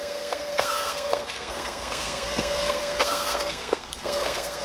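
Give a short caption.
HP PageWide Pro 477 high-speed inkjet printer running a multi-page print job: a steady mechanical hum.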